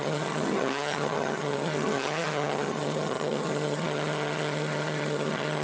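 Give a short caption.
Naturally aspirated 3.4-litre V8 of a Zytek 04S LMP1 prototype running at a steady idle.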